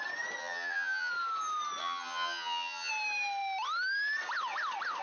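Police escort sirens: a slow wail rising and then falling steadily, which switches abruptly about four seconds in to a fast yelp of rapid rises and falls, with a fainter second siren sweeping underneath.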